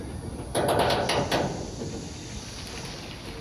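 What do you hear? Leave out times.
Sharp knocks and clanks over a low steady rumble.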